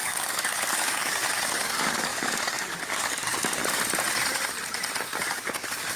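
Electric water-gel blasters firing on full auto: a fast, continuous clicking rattle of rapid shots that dips briefly about halfway through.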